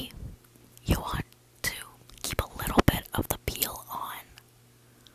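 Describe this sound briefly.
Close whispering into an earphone's inline microphone, in short breathy bursts with pauses.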